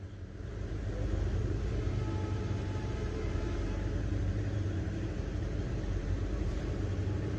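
Steady low rumble of a running engine that builds up over the first second and then holds even.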